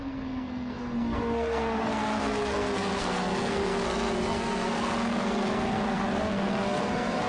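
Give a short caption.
Engines of two classic Formula 2 single-seater race cars approaching at speed and passing close by. They grow louder.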